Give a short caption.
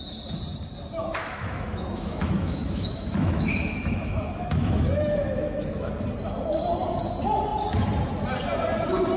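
A basketball being dribbled and bounced on a wooden court during play, repeated thuds echoing in a large sports hall, with players' voices calling out over them.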